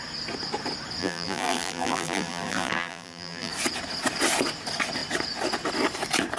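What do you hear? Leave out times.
Cardboard box being opened and handled and a nylon knife sheath with a plastic buckle drawn out of it: crackly rustling and scraping with sharp clicks and taps.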